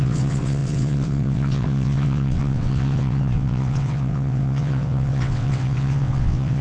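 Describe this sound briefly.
Steady low hum of a boat motor running, with scattered light clicks and knocks.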